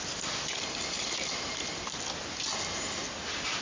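Dry pieces of tree bark being handled and picked out of a plastic bucket: scattered light clicks, taps and rustles spread over a few seconds.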